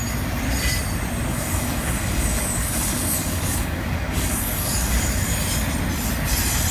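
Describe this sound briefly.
Intermodal freight train cars rolling past, a steady rumble of steel wheels on rail, with short high-pitched wheel squeals now and then.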